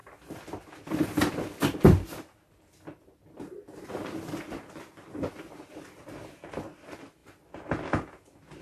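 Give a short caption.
Inflatable vinyl parrot swim ring being squeezed and pressed as it deflates.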